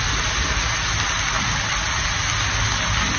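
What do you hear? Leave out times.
Sauced noodles and greens sizzling steadily in a metal pan on the stove, with a few faint ticks now and then.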